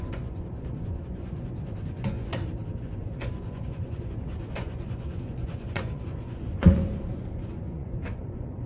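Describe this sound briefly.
Fine wire-mesh sieve being shaken and tapped over a stainless steel bowl, a rapid run of light ticks and scratching as the flour sifts through. Several knocks of the sieve against the bowl stand out.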